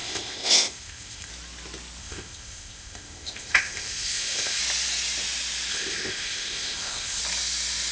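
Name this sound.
fizzing drink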